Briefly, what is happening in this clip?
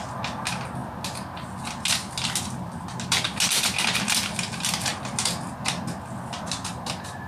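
A plastic sachet of agar-agar powder crinkling and being tapped as its powder is shaken out into a pot of water.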